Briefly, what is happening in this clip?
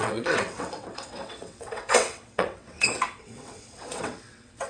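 Pipe clamps being loosened and taken off a glued-up cutting board.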